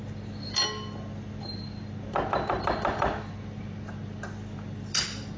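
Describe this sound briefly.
Kitchenware clinking against glass: one sharp clink.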